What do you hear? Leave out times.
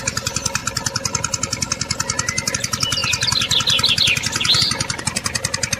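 Single-cylinder diesel engine running steadily with a rapid, even chugging, driving a small belt-driven water pump. Short bird chirps come in now and then.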